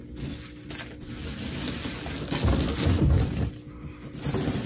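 Popcorn rustling and a low thump as a person climbs onto and lies down on a popcorn-covered cushioned bench. The thump is loudest a little past three seconds in.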